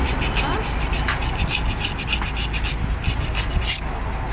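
Steel brush scrubbing metal bicycle freehub parts: a fast run of scratchy back-and-forth strokes with a couple of brief pauses.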